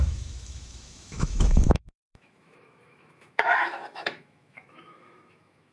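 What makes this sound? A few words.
cookware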